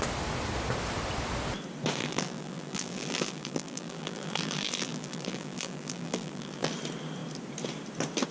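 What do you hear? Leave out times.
Wood campfire crackling.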